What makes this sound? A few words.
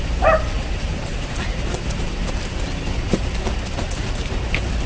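dog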